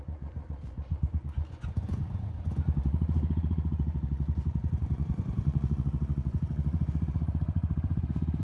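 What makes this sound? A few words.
motorcycle engine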